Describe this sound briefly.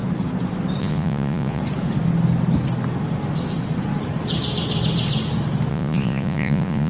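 Birds chirping.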